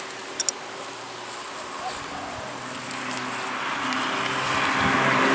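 A vehicle engine drawing closer, its sound growing steadily louder, with two short clicks just under a second in.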